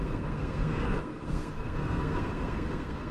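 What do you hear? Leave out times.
Sport motorcycle cruising at a steady speed: an even engine drone under a constant rush of wind and road noise.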